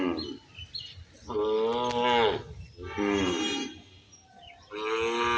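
A calf mooing four times, short calls alternating with longer drawn-out ones.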